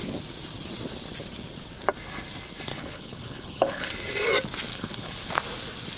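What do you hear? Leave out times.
Chopped onions sizzling in oil in a skillet over a wood campfire, with the fire crackling in sharp scattered clicks.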